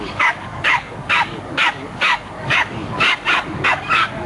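Plummer terrier barking in a fast, insistent run of short, sharp yaps, about two to two and a half a second, without a pause.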